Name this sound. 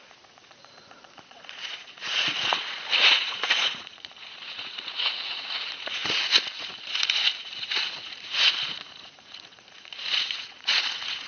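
footsteps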